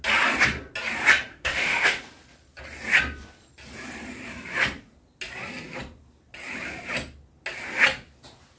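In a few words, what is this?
plastering trowel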